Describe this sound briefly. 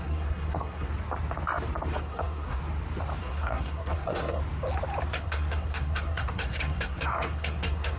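Hens softly clucking and murmuring while pecking at food.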